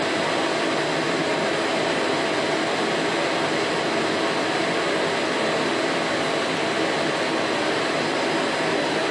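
Steady rushing machine noise of a 3DLAM laser powder-bed metal 3D printer at work melting stainless steel powder, with a few thin high whines over it.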